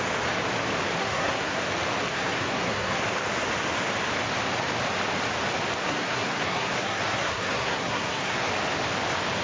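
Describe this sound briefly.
Fountain water splashing in a steady, even rush.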